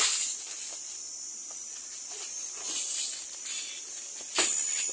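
Woven plastic sack rustling and crinkling as it is handled, in a few brief bursts about a second or two apart.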